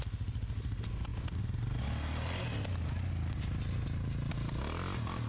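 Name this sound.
motorcycle engine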